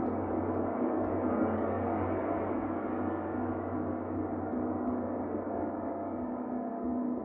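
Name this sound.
gong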